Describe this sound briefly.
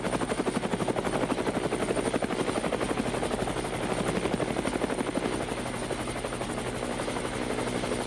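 Helicopter in flight: fast, steady rotor-blade chop over a continuous engine hum, with a thin high whine throughout.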